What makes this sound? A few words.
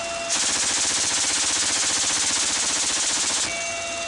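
machine gun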